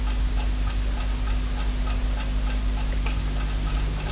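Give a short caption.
A clock ticking steadily and faintly in a quiet room, under a low steady hum.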